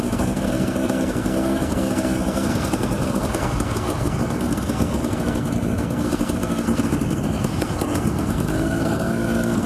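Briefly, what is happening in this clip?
Dirt bike engine running at low trail speed.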